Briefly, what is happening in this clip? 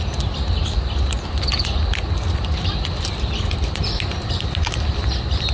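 Weaver birds pecking at crushed maize on a stone ledge: many sharp, irregular clicks of beaks striking the grain.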